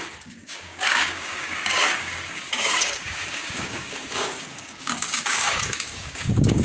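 Wet concrete mix slopping and scraping out of buckets, in about six short splashy bursts at irregular intervals. A low rumble comes in near the end.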